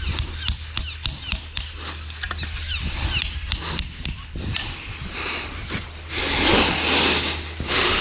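Two runs of sharp, evenly spaced knocks, about three or four a second, followed near the end by a rustling.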